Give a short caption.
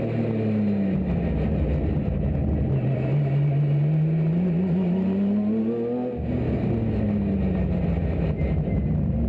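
Porsche 911 GT3 Cup race car's flat-six engine heard from inside the cockpit at racing speed. Its note climbs and falls again and again as the car accelerates, brakes and shifts through the corners.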